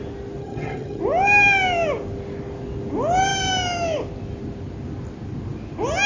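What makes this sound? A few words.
kitten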